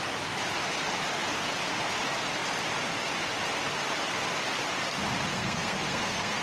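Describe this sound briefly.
Heavy rain falling steadily on banana leaves and a rice field, an even hiss.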